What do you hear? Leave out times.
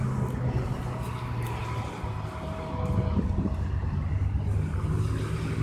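Road traffic.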